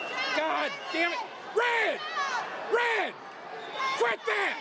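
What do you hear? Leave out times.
Crowd of spectators talking and yelling in a gymnasium, many voices overlapping.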